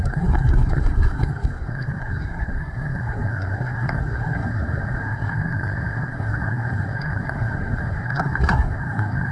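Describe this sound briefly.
Steady rush of wind and tyre noise on the microphone of a camera mounted on a moving bicycle riding on wet pavement.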